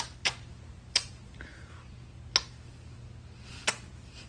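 Blown kisses: about seven sharp lip smacks, unevenly spaced, close to a phone's microphone.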